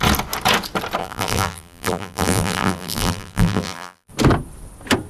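A run of sharp knocks and clicks, irregular and roughly two a second, each with a short ringing tail. A faint high hiss comes in near the end.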